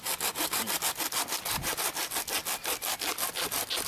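Harbor Freight 8-inch folding pruning saw cutting through a tree branch: fast, even back-and-forth strokes of the toothed blade rasping through the wood, several strokes a second.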